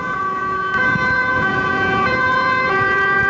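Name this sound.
police siren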